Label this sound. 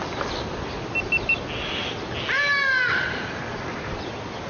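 air rifle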